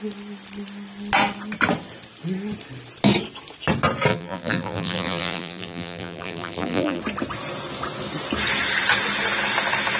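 Metal spoon clinking and scraping against a frying pan and an enamel bowl in several sharp knocks, then, about eight and a half seconds in, tap water starts running steadily into the enamel bowl in the sink.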